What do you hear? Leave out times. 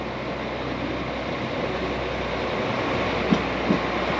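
A passenger train approaching and passing, its running noise and low hum growing steadily louder.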